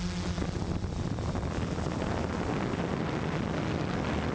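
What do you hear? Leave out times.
Quadcopter in flight, heard from the GoPro on board: its four MultiStar 2212 brushless motors and 12-inch carbon-fibre propellers give a steady pitched drone, with wind rushing over the microphone.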